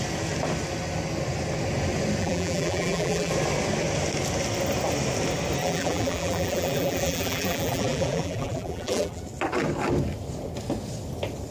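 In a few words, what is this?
truck engine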